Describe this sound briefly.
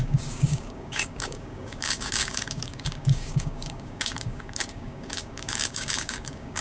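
Scissors snipping open foil trading-card pack wrappers and the wrappers crinkling as the cards are slid out, in a string of short, irregular rustles.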